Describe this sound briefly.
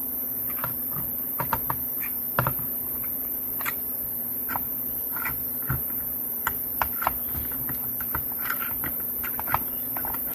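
Irregular small clicks and taps of fingers handling plastic connectors and parts on a scooter battery pack's circuit board, over a faint steady hum.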